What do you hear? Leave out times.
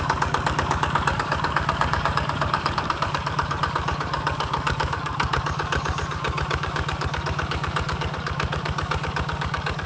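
Two-wheel walking tractor's single-cylinder diesel engine running steadily under load, pulling a plough through dry field soil, with a rapid, even beat of firing strokes.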